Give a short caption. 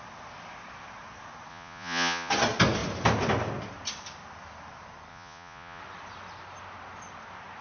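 A run of sharp metallic clanks and knocks.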